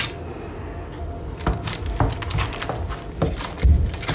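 Kitchen knife cutting down through soft layered dough onto parchment paper over a metal tray: a short rustle of the paper, then scattered light taps and scrapes of the blade, the loudest a dull knock near the end.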